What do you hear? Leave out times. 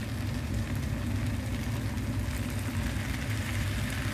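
Sliced onions tipped into a frying pan with light clicks and taps.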